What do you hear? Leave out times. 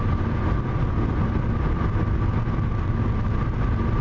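Steady road and engine noise of a car cruising at highway speed, heard from inside the cabin: a constant low rumble with a faint steady high whine running through it.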